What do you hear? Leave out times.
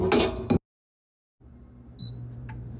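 Cooking sounds in several short clips.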